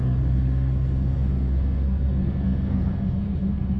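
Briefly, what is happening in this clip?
Scania S650 V8 lorry: a steady broad running noise while it stands.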